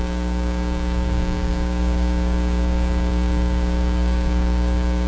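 Steady electrical mains hum on the recording, with no other sound.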